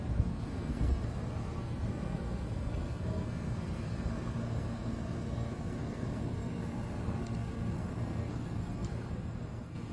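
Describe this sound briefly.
1990 York Stellar air conditioner's condensing unit running steadily: its three-phase reciprocating compressor hums with a few steady tones under the condenser fan, with rain falling.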